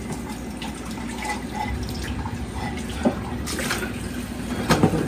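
Kitchen faucet running into a stainless steel sink as plates are rinsed under it. A few short clinks of dishes come about three seconds in and near the end.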